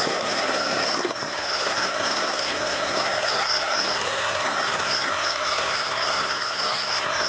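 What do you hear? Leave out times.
Snapper LT11 riding lawn tractor's engine running steadily as the tractor pushes a front plow blade through a thin layer of snow.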